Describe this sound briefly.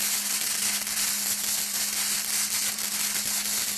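Stick-welding arc burning steadily on a steel trailer hitch, a continuous loud crackle and sizzle with sparks flying.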